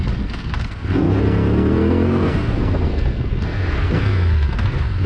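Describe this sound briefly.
Yamaha Ténéré 700's parallel-twin engine under way, the throttle opened and closed again and again so the pitch rises with each burst of acceleration.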